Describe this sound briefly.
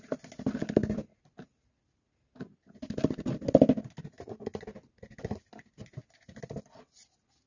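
Scratching and pattering handling noises of scenery-making handwork.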